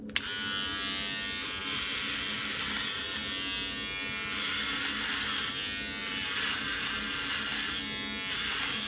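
Electric hair clipper switched on with a click under half a second in, then buzzing steadily. Its sound changes as the blades are pushed up into a long, thick beard, cutting the hair.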